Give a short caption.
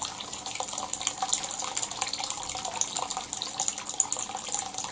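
Hot-spring water pouring from a spout into a wooden outdoor bath tub, a steady, unbroken splashing.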